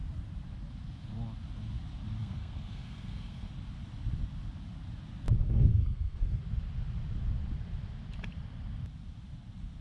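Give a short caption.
Wind buffeting the microphone.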